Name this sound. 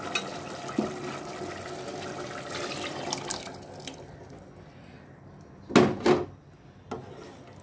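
pouring liquid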